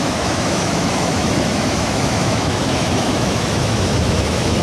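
Heavy ocean surf breaking at the foot of a sea cliff: a steady, even wash of noise.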